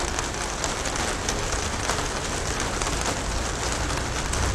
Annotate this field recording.
rain drops on plastic roof + street noise